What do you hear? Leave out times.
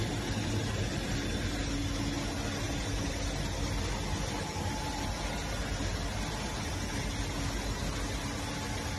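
Wire flattening rolling line running: a steady, loud machine noise with a faint low hum through it, unchanging throughout.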